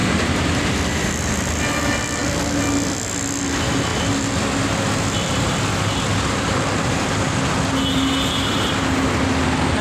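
Steady traffic noise with a low hum under it.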